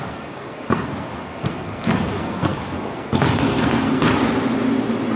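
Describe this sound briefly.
Basketballs bouncing on a hardwood court in a large, near-empty arena: single echoing bounces at irregular intervals.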